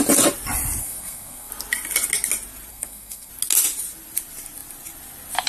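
A glass touch-switch cover panel being fitted over its circuit board: a brief handling rustle at the start, a quick cluster of small clicks about two seconds in, and one sharp snap a little before the four-second mark, with a last light click near the end.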